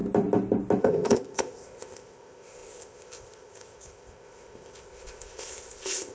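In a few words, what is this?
knocking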